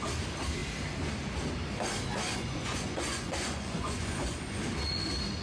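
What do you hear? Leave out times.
A container freight train rolling past. Its wheels click over the rail joints in a steady run of paired clicks over a low rumble, with a couple of faint, brief wheel squeals.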